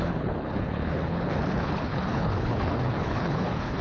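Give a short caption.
KTM Duke motorcycle engine running with a steady low pulse as the bike rolls along.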